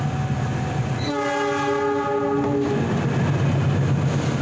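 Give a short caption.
Container freight train hauled by a diesel-electric locomotive approaching, its engine rumble growing louder over a steady high tone.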